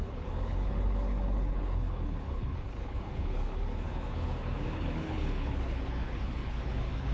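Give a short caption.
Road and traffic noise from a car driving through city streets: a steady low rumble, with engine pitches rising and falling a few times as vehicles accelerate and slow.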